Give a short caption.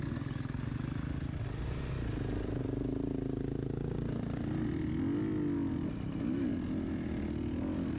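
Dirt bike engine under way.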